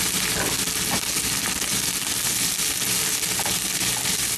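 Diced onion and garlic sizzling steadily in hot olive oil in a frying pan, with faint crackles, while being stirred with a silicone spatula. The onions are being sautéed until tender.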